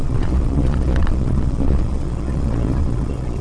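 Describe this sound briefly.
Cabin noise of a Maruti Suzuki WagonR on the move: a steady low rumble of engine and tyres on the road.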